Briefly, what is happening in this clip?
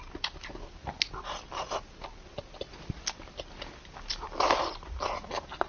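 Close-miked chewing of meat-stuffed green pepper and rice: a steady run of short wet mouth clicks and smacks.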